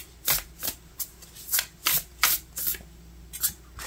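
A deck of large oracle cards being shuffled by hand: faint, irregular flicks and slaps of card against card.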